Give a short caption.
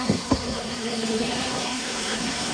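Electric motors and propellers of a homemade X-UAV Talon VTOL drone running at lift power as it takes off and climbs: a steady buzzing whine made of several propeller tones, with a thin high whine on top.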